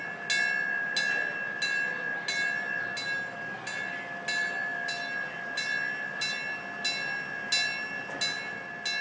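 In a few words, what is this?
bell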